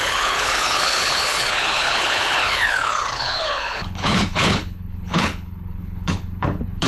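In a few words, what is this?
power tools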